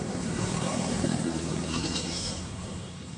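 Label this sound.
goat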